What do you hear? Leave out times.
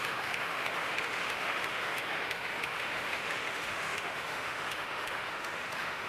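Audience applauding.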